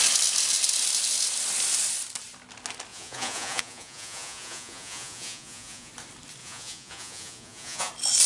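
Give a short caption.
Aluminium cooking pot holding elbow macaroni in water.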